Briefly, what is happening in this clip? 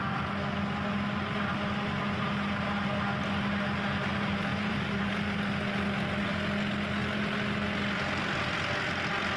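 New Holland self-propelled forage harvester cutting and chopping standing maize for silage, a loud steady machine drone with a constant hum, mixed with the engines of the tractors pulling trailers alongside.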